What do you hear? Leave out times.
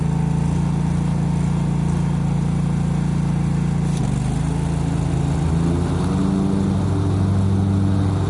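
Riding lawn mower's engine running with the cutting deck engaged, mowing up leaves and blowing them out the discharge chute into a tarp bag.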